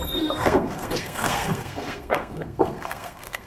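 Baking paper rustling and crinkling as it is handled, with a couple of light knocks.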